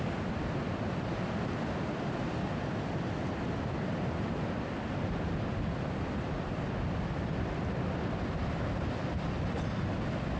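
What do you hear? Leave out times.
Large ocean waves breaking, a steady rushing surf noise that carries on without a break.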